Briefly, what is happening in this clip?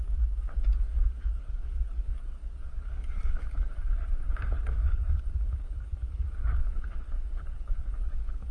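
Wind and handling rumble on the camera microphone, with the knocks and rattles of a mountain bike being moved over a rocky trail.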